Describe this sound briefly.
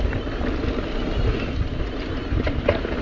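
Enduro mountain bike ridden fast down a dirt singletrack: tyres rolling over packed dirt with a steady rumble, and the bike rattling and knocking over bumps and roots many times.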